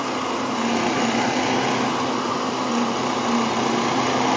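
Handheld electric heat gun running steadily: a constant rush of blown air with a low, even motor hum underneath.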